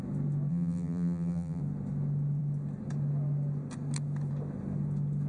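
Engine drone of an underwater-viewing boat, heard from inside its submerged viewing cabin: a steady low hum that dips in a regular beat about once a second. A few light clicks come in around the middle.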